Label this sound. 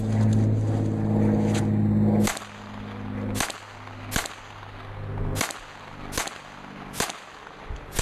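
handgun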